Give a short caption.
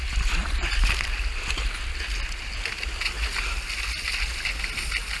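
Wind buffeting an action camera's microphone in a steady low rumble, over the hiss and splash of choppy seawater rushing past a surfski's hull as it is paddled downwind.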